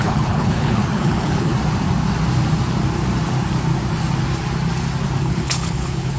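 Steady low rumble of a running motor, with a faint hum in it. One sharp click about five and a half seconds in.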